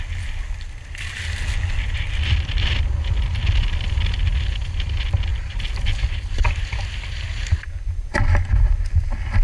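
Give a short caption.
Wind rumbling on a pole-mounted action camera's microphone while skiing, with a faint hiss of skis in snow and scattered clicks.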